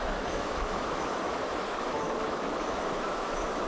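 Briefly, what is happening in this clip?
Fast, shallow river rushing steadily past the bank.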